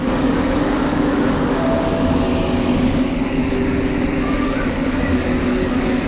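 A car engine running steadily, a constant drone.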